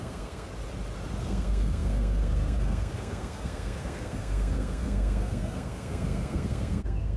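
Wind buffeting the microphone on a moving motorboat, over a low engine rumble and the wash of the wake, swelling and easing every second or two. Near the end the wind noise drops away abruptly, leaving a duller boat sound.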